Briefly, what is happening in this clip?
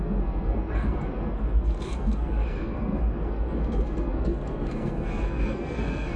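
Steady low rumble of wind buffeting the microphone outdoors, with faint scraping and crumbling of potting soil being handled.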